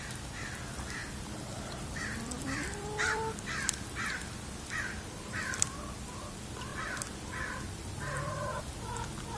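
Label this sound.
chicken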